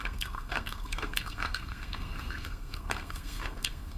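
Close-up eating sounds of crispy fried chicken being bitten and chewed: a run of small crunchy clicks and crackles, with a sharper click at the very start.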